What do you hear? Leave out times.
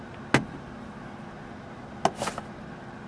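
A steady mechanical hum.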